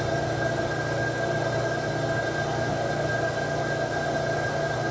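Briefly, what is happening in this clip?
Carpet shampoo extractor running steadily, its vacuum motor and pump making a loud hissing drone with a low hum as the wand is drawn over the carpet.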